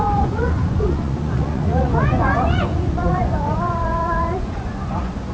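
Voices of other people talking in the background, some of them high-pitched.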